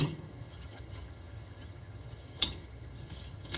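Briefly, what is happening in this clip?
Sharp metallic clicks and clinks from end-cutting nippers snipping copper wire and from hand tools and small copper pieces set down on a steel anvil.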